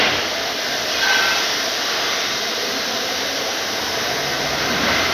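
A steady rushing noise with no clear pitch, moving air or ambient hiss picked up while walking, with a short louder bump at the very start.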